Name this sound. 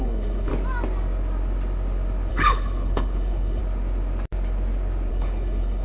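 ambience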